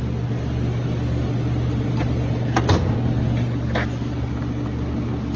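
Steel toolbox drawers being shut and pulled open: a few sharp metal clunks, the loudest about three seconds in, over a steady low mechanical hum.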